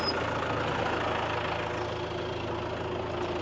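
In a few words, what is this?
tractor engine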